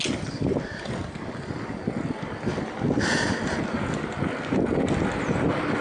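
Bicycle rolling over rough asphalt, with wind buffeting the microphone and a stream of small knocks and rattles from the bike. It grows louder about five seconds in.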